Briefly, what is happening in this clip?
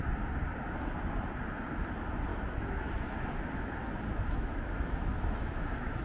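City street ambience.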